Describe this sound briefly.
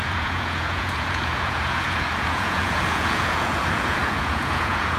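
Steady low rumble of two R-class steam locomotives working hard upgrade as they approach, with no distinct exhaust beats yet.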